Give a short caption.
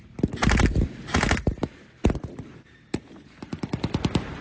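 Re-enactors' rifles and machine guns firing blanks.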